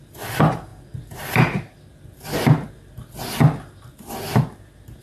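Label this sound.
knife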